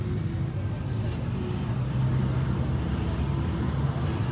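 Engine and road noise of a local public-transport bus on the move: a steady low hum under a noisy rumble, with a brief hiss about a second in.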